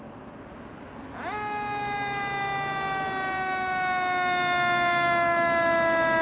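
E-One fire engine's siren wailing as the truck approaches: its pitch jumps up sharply about a second in, then slides slowly downward while growing louder, over the low rumble of the truck.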